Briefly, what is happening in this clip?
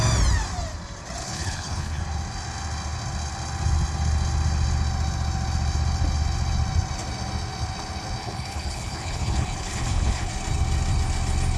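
Engine of a Mule shed mover running steadily with a high, many-toned whine as it moves a shed.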